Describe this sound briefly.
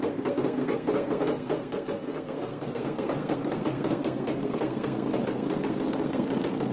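200cc Yamaha Jupiter single-cylinder engine running loud through an open MP2 racing muffler, a rapid staccato of exhaust pulses.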